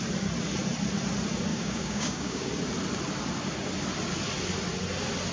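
Steady background noise, an even hiss over a low hum, with a faint click about two seconds in.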